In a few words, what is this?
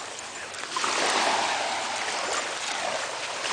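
surf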